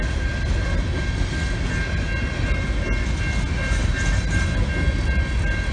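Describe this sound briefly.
Union Pacific coal train's cars rolling past a grade crossing: a steady low rumble from the wheels on the rails, with a steady high-pitched tone running over it.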